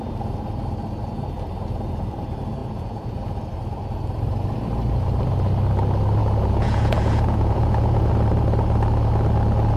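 Cessna 172's four-cylinder piston engine and propeller running at low power, heard from inside the cockpit during the landing rollout and taxi. The engine note grows louder about four and a half seconds in and then holds steady. A brief hiss comes about six and a half seconds in.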